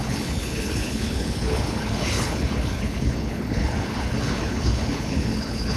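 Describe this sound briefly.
Freight train of enclosed autorack cars rolling past close by: a steady rumble of wheels on rail, with high-pitched wheel squeals that come and go several times.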